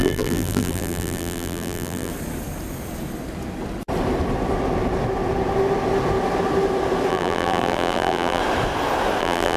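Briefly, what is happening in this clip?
Newag Impuls electric multiple unit: a low rumble inside the carriage.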